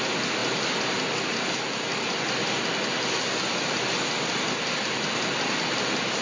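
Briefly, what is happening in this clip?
Steady, loud din of factory machinery: an automated robotic cell and roller conveyors moving stacks of flat cardboard boxes, with a few faint clicks now and then.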